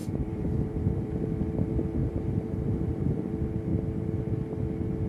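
Fan of a small evaporative air cooler running after switch-on: a steady two-tone motor hum over a rough low rush of air, fairly loud.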